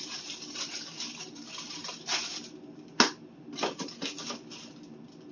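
Plastic food packaging crinkling and rustling as items are handled and shifted on a refrigerator shelf, with one sharp click a little past the three-second mark and another short spell of crinkling after it.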